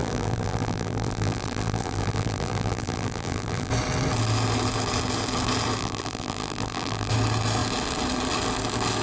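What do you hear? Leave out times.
Stick-welding arc of a 1/8-inch 7018 electrode at about 130 amps during a hot pass: a steady crackling sizzle.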